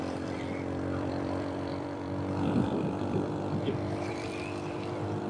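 Honda Super Cub C125's single-cylinder engine running at a steady cruising speed on the highway, a constant drone over a rush of road noise. It swells briefly about two and a half seconds in.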